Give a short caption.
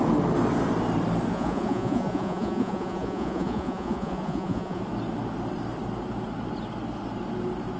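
CrossCountry Voyager diesel multiple unit running slowly alongside the platform, its underfloor diesel engines humming.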